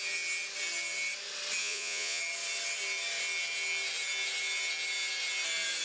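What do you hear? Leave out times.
Electric angle grinder grinding metal.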